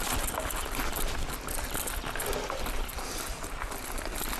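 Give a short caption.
Mountain bike rolling along a forest trail: a constant crackle and clatter of the tyres over twigs, leaves and rough ground, over a steady low rumble of wind on the microphone.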